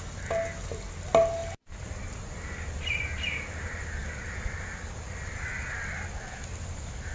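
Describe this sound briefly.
Roughly chopped onions sizzling in hot ghee in an aluminium pot, the first light fry. A wooden spoon knocks and scrapes against the pot's side in runs of quick taps as they are stirred.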